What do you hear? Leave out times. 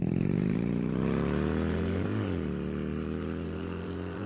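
Motorcycle engine running low and steady.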